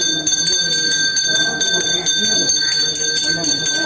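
A temple bell rung rapidly and continuously during worship, its clear ringing tones renewed by several strikes a second, with voices underneath.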